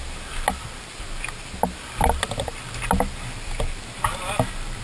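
Boots walking on a rocky gravel trail: a handful of separate crunches and knocks about a second apart, over a low rumble.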